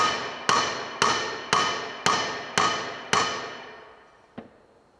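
Steel hammer striking a bolt threaded into a mower-deck spindle shaft, seven ringing metal-on-metal blows about two a second, then one light tap. Each blow drives the keyed spindle shaft down out of its stuck pulley.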